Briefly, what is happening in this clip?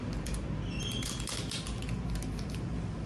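Pens being handled and set down.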